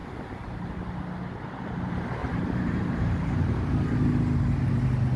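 Busy road traffic at a major junction, with one vehicle's engine hum growing louder from about one and a half seconds in as it draws close.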